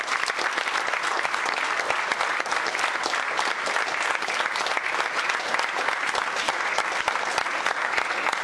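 Audience applauding: many people clapping at once, at an even level throughout.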